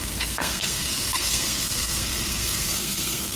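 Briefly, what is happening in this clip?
Chopped chillies and tomatoes sizzling as they are stir-fried in a blackened steel wok over a wood fire. A metal spatula scrapes the pan and clicks against it now and then.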